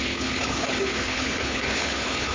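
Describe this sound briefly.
A small motor hums steadily, with a few light clicks scattered through it.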